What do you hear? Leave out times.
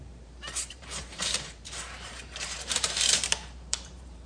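Pastry brush swishing melted butter over the crust of baked French bread loaves, in several soft brushing strokes of uneven length.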